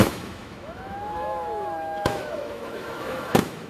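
Fireworks display: three sharp aerial shell bursts, one to two seconds apart, the first the loudest, with wavering, gliding tones sounding between the bangs.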